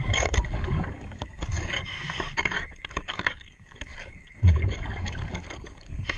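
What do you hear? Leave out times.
Underwater sound of a scuba diver at work.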